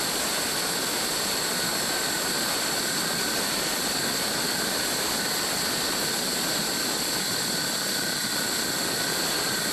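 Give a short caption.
Ryobi ONE+ 18-volt cordless circular saw cutting lengthwise through a door, running loud and steady with a high whine, fed with only a light push because its battery is getting weak and its blade is a bit dull.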